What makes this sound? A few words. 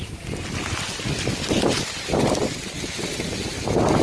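bird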